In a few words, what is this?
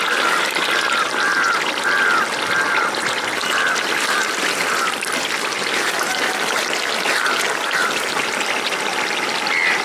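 simmering curry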